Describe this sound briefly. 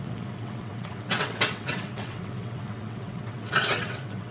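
Kitchen cupboard being rummaged through for a bottle.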